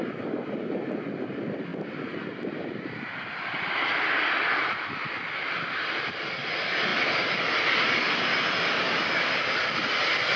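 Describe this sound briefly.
ATR 72-600 turboprop taxiing past at close range, its two Pratt & Whitney PW127 engines and six-bladed propellers running at taxi power.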